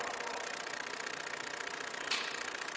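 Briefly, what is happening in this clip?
Fiber laser marking machine running while it engraves an MDF bowl: a steady mechanical hum with an even hiss and a thin high whine.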